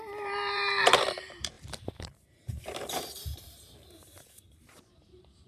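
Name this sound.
voice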